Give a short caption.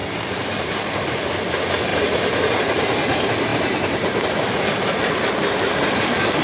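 Freight cars of a long mixed freight train (tank cars, covered hoppers, boxcars) rolling past, their steel wheels clattering on the rails in a steady rush that swells and eases slightly.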